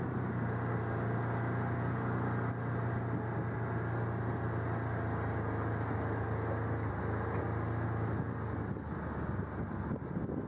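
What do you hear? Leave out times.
Engine of a slowly driven vehicle running steadily over a rough dirt track, with a constant rumble and rattle from the ride.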